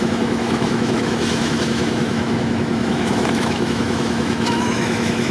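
Steady hum of a running motor, with a few faint clicks and rustles.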